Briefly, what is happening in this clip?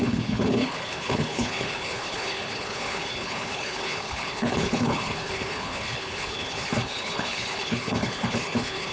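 Electric hand mixer running steadily on low speed in a stainless steel bowl, with irregular short clattering as the beaters knock against the bowl. Beating the ribbon-stage egg and sugar on low speed knocks out the air bubbles.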